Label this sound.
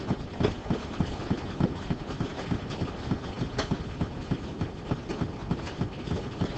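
tapping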